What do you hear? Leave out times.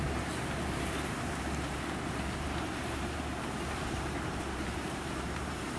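Cane train passing.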